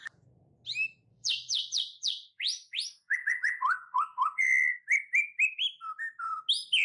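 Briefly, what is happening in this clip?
White-rumped shama singing: rapid runs of clear, short whistled notes, many sliding down in pitch.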